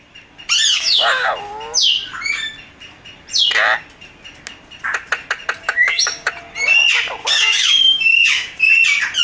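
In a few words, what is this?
parrot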